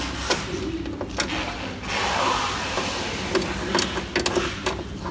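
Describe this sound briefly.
Irregular small clicks, taps and scrapes of a screwdriver and cable ends as power cables are fastened to the terminals in a compressor's electrical control cabinet.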